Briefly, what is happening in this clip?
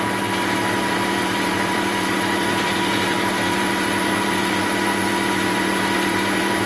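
Weiler Matador SV lathe running steadily at 800 rpm, its motor and gearing giving a constant hum with several held tones, while a carbide insert takes a light hand-fed facing cut across a 20 mm mild steel bar.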